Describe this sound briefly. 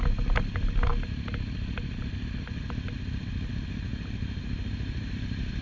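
Motorcycle engines idling steadily while the bikes wait at the lights.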